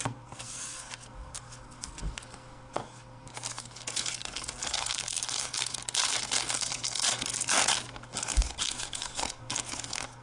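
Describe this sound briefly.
A 1992 Fleer jumbo baseball card pack being torn open.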